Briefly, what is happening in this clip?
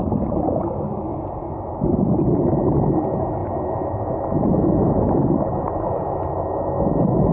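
Air bubbles rumbling and gurgling underwater, heard through an underwater camera, uneven and continuous.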